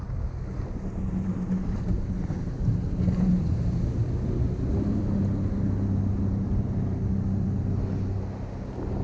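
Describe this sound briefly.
Wind buffeting the microphone over a steady low boat-engine hum and ocean waves.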